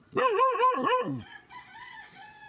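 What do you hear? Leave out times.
Dogs whining and yelping.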